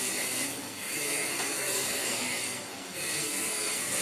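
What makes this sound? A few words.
hiss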